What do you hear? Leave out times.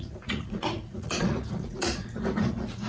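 Hands squeezing and kneading sticky homemade slime.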